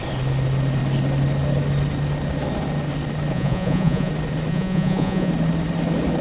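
Metal-geared HK Vigor sail winch on an RC yacht running as it trims the sails: a steady motor hum that starts just after the beginning and rises slightly in pitch over the first few seconds.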